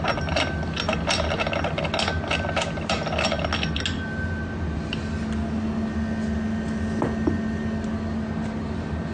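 Beckman Coulter centrifuge rotor lid being twisted loose by its knob: quick irregular metallic clicking and rattling for about four seconds. Then a steady low hum with a single click near the end.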